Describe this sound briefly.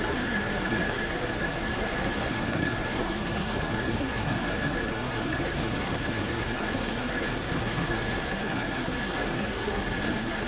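Helicopter engine and rotor noise heard from inside the cabin in flight: a steady loud drone with a constant high whine over it.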